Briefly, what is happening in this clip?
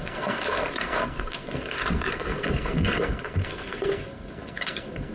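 Sipping a drink through a straw from a paper soft-drink cup, with small clicks and rustles of handling.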